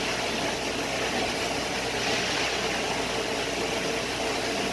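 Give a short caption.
Steady hum and hiss of an indoor ice rink, with faint scrapes of hockey skates on the ice.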